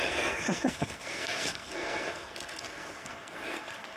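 Shallow, stony river flowing, with footsteps splashing through the water as a hiker wades across. Two short vocal grunts just under a second in.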